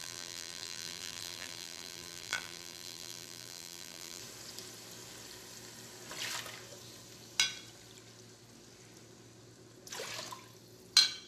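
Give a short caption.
Water poured from a cup into a large steel pot of onions, cup after cup.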